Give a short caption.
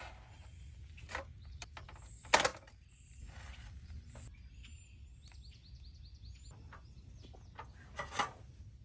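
Grilled cheese sandwich sizzling faintly in a frying pan.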